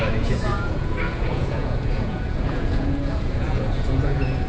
In the airport departure lounge, Waiting for a flight passengers, Zoom H6 + Soundman OKM II
Taipei City, Taiwan